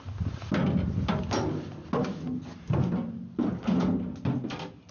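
Footsteps on the steel steps and floor plate of a railroad car, about seven heavy footfalls, each a clank that rings briefly in the metal.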